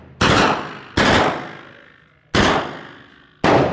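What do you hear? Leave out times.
HK MP5 9mm submachine gun firing short three-round bursts on its burst setting, with about nine bursts in all.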